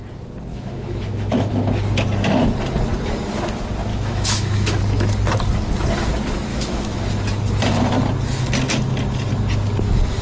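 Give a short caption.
Plastic sports-drink bottles knocking and clacking as they are handled and set onto metal store shelves, many short knocks at uneven intervals over a steady low hum.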